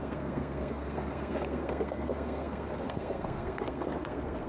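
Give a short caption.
RC4WD Riinox rock crawler with Bully motor-on-axle axles working its way over rocks.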